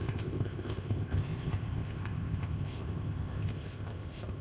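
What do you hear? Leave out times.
A motorcycle engine running steadily close by, with scattered sharp clicks and crackles over it.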